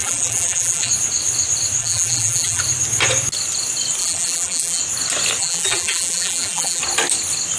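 Night crickets chirping steadily in high, evenly pulsing trills, at least two voices at different pitches. Scattered light clicks and taps sound over them.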